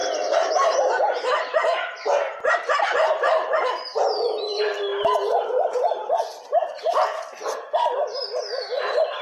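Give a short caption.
Several street dogs barking at once, their barks overlapping in a continuous din.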